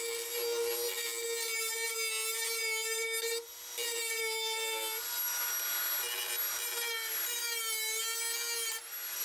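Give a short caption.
Dremel rotary tool grinding on the Jeep's steel body, taking the sharp edges off freshly cut-down studs.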